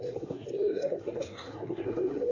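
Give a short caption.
Domestic pigeons cooing over and over in a loft, low throaty pulsing calls that run on nearly without pause.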